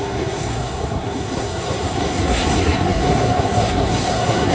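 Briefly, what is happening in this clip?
Electric train, the 485 series EMU, rolling slowly through station pointwork: dense, irregular clicking of wheels over rail joints and switches above a low rumble.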